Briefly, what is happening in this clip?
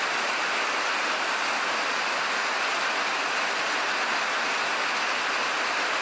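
Steady rain pouring down, with water streaming off a roof edge onto wet ground: a loud, even hiss that doesn't let up.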